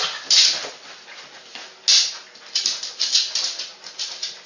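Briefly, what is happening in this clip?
Two dogs play-fighting on a dog bed: irregular short dog vocalisations and scuffling.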